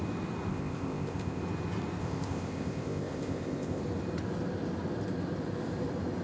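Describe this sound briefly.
Jet airliner cabin noise in cruise, heard from inside the cabin: the engines and airflow making a steady, low, even drone with a constant hum running through it.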